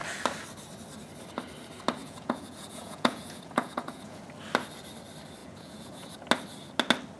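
Chalk writing on a blackboard: irregular sharp taps and short scratches of the chalk against the board, sparse at first and coming thicker near the end.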